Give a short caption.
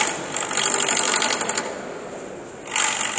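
Gouge cutting a spinning wooden blank on a wood lathe, a steady scraping cut that throws off shavings.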